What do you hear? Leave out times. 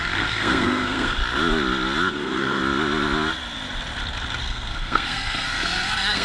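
Motocross dirt bike engine, heard from on board, revving up and dropping back again and again as the rider works the throttle and gears around the track, with wind rushing over the microphone.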